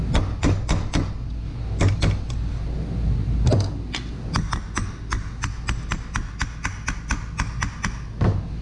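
Sharp metal-on-metal taps on an air-conditioner fan motor's housing during bearing replacement. A few scattered knocks, then from about halfway a quick, even run of about four taps a second that stops near the end.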